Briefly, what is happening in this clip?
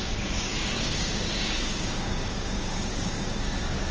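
S33 5-axis vertical machining center running with coolant flowing over the workpiece: a steady mechanical hum with thin high tones and a hiss that swells now and then.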